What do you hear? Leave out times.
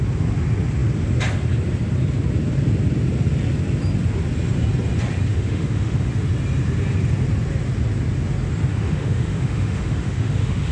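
Dense stream of motorbikes and scooters pulling away together, a steady rumble of many small engines.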